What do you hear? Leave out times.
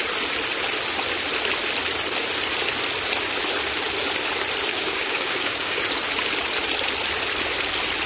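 Steady rushing of running water, like a stream, with an even level throughout and no breaks.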